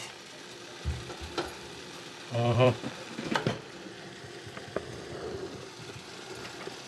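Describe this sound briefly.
Chicken curry sizzling in a clay pot, with a utensil scraping and clinking against the pot as a piece of chicken is lifted out.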